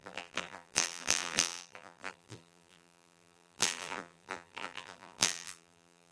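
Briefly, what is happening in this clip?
Well G197 gas blowback airsoft pistol firing, each shot a sharp crack from the gas blast and the slide cycling.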